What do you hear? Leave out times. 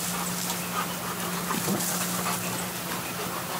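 Two dogs, one an Anatolian shepherd, digging in loose garden soil: faint scratching of paws in the dirt and dog panting.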